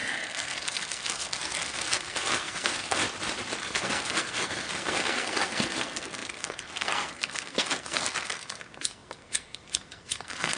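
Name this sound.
plastic bag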